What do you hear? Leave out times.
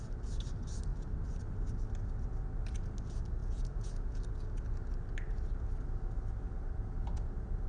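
Scratching and light clicking as a black door glass run seal strip is handled and pressed into a truck door's access opening.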